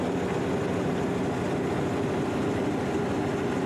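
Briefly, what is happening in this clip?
Godwin CD500M Dri-Prime pump set running, its diesel engine and centrifugal pump making a loud, steady machine noise.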